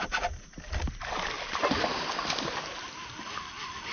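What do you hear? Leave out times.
Kayak paddling: water splashing, dripping and sloshing against the hull in two spells, full of small clicks and knocks.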